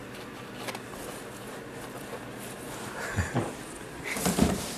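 A brush working oil paint onto a canvas over a steady low room hum, with a soft click about a second in and a few short rustles later on as the painter steps back from the easel.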